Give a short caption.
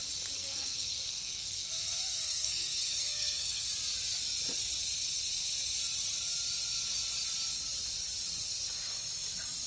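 Outdoor rural ambience: a steady high-pitched hiss with a low rumble beneath it and a few faint short calls, changing abruptly a few times.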